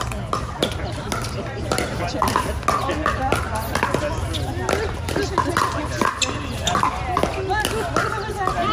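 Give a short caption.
Pickleball paddles hitting the plastic ball: sharp pops at irregular intervals, often several in quick succession during rallies, some from neighbouring courts.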